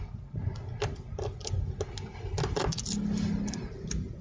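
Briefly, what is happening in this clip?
Small, irregular metallic clicks and taps of a Torx screwdriver driving the hinge screws into a MacBook Air's aluminium case.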